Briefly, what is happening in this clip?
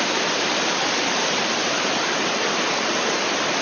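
Water of a tiered waterfall cascading over rock: a steady rushing hiss.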